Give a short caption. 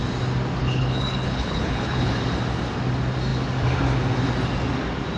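Diesel engine of demolition machinery running steadily at a low, even hum, with no crashes or impacts.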